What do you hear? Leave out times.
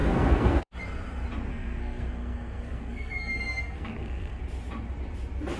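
Train running.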